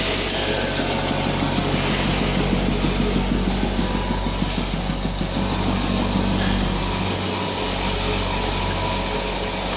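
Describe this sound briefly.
Automatic flour packing machine and its screw-conveyor feeder running: a steady mechanical hum with a low drone.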